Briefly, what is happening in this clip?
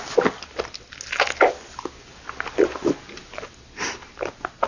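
Close-miked eating sounds of raw aloe vera: biting into the leaf's cut end and chewing and sucking the slippery clear gel, in irregular bites and wet mouthfuls.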